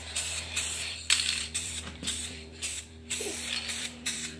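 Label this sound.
spray paint can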